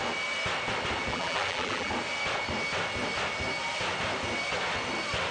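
J79 turbojet engine of a jet-powered semi truck running loud and steady: a rough, even roar with a high whine held on one pitch.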